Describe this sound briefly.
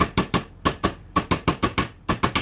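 Hammer rapidly striking steel welding rods on a vise's anvil face, knocking the flux coating off the electrodes.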